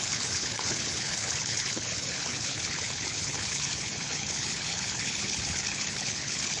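Steady, even background noise with a faint low hum underneath and no distinct events: the ambient sound of the open air at the lakeside.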